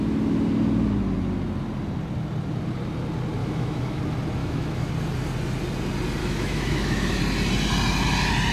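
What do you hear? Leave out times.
Heavy-duty pickup truck carrying a slide-in camper driving slowly along a sandy track.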